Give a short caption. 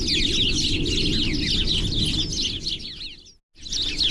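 A chorus of many small songbirds chirping and twittering rapidly.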